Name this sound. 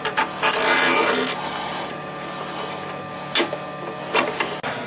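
cable tie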